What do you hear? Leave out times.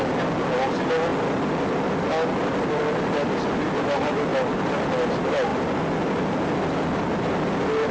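Steady, loud engine and airflow drone of a small aircraft, heard from inside the cabin.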